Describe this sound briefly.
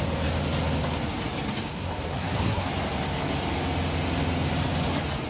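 Air-cooled Volkswagen Beetle engine running steadily, heard from inside the cabin while driving a rough dirt trail, with body rattles and gravel road noise over it.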